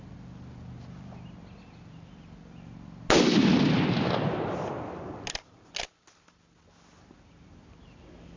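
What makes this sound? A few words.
rifle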